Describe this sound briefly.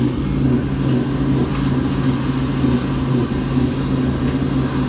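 Electric mixer motor running steadily: a constant low hum under an even hiss.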